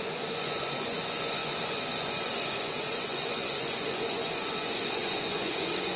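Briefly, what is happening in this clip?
Jet aircraft engine idling: a steady high whine of several held tones over a rushing noise.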